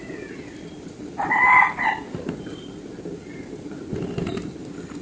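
A single brief animal call in the background about one and a half seconds in, a held, steady note lasting under a second, over faint low background noise.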